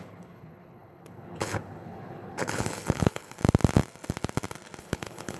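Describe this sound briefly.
Stick welding arc on steel angle iron, crackling and sputtering as the electrode burns. It starts and stops several times.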